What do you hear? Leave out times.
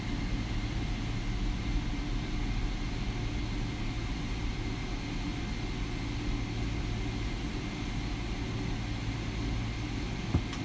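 Steady low rumble and hum inside a Boeing 787 Dreamliner's passenger cabin, from the engines and air conditioning.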